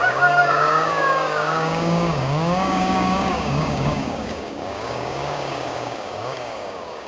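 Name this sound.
rooster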